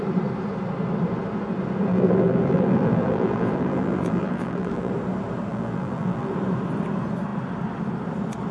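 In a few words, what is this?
engine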